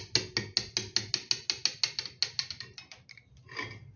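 Rapid, even light taps of metal on metal, about six a second, as a small steel rod is driven in to push out a wooden peg left inside a cast resin piece; the taps thin out and stop about three seconds in, followed by a brief scrape.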